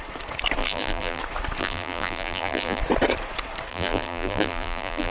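Wet mouth sounds of eating thick noodles: irregular lip smacks, sucking slurps and chewing clicks, several a second.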